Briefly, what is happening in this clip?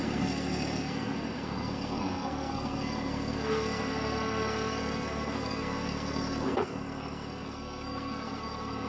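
TYM T264 compact tractor's diesel engine running steadily while the tractor pulls a seed planter at a crawl.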